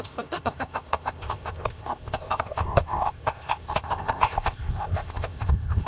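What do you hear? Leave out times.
A flock of silkie chickens clucking busily while they feed.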